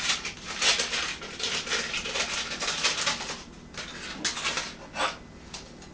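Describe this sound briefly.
Food preparation at a kitchen counter: irregular rustling and clattering of packaging and utensils at a plastic mixing bowl as cream cheese is added.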